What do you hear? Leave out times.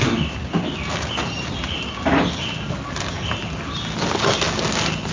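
Irregular knocks and thuds with rustling of plastic sacks as wood ear mushroom baglogs are handled and unloaded from a wooden truck bed.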